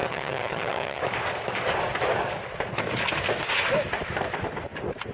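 Rifle gunfire on a range: several sharp cracks, the clearest about three seconds in and near the end, over a steady rushing noise.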